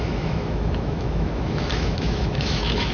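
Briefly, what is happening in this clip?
Adhesive tape, 3/8 inch wide, being pulled off its roll and pressed along the edge of a piece of cardstock.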